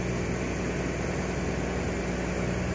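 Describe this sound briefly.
Fishing boat's inboard engine running steadily at a constant speed, a low even drone over a hiss of water and wind.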